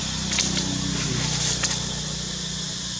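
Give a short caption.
Outdoor ambience: a steady insect drone over a low, steady hum.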